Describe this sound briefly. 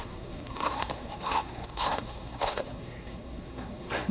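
A person chewing crunchy spicy cheese crackers.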